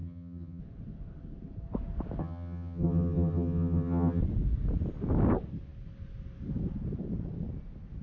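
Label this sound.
wind noise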